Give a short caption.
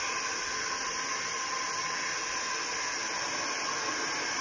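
Handheld hair dryer running steadily, a constant rushing hiss of blown air as it dries a dog's coat.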